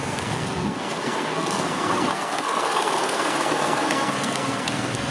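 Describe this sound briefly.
A motor engine running steadily under a constant background noise.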